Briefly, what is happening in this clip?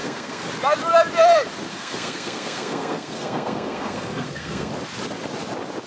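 Wind buffeting the camera microphone in a steady rough rush. Short shouted calls rise over it now and then.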